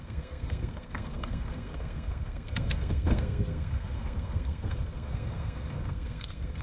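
Wind buffeting the microphone and a low rumble while riding a mountain bike down a dirt trail, with scattered sharp clicks and rattles, a cluster of them about two and a half seconds in.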